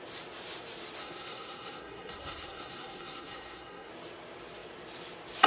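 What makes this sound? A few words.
paintbrush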